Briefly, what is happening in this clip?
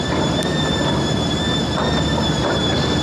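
Steam saddle-tank locomotive and its wagons rolling slowly over curved track, the wheels squealing with a high, wavering tone throughout, over a low rumble and scattered clanks.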